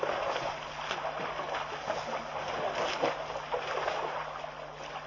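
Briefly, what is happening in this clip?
Elephants sloshing and splashing in shallow muddy water at a waterhole.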